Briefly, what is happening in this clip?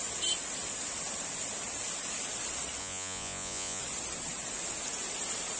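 Steady rushing noise of floodwater.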